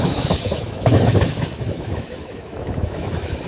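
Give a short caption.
Indian passenger train's wheels clattering on the rails, with uneven knocks and rattles.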